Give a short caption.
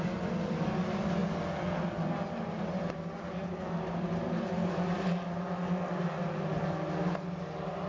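A pack of British Touring Car Championship cars, turbocharged 2.0-litre four-cylinder racing engines, driving through a corner one after another, their engine notes overlapping.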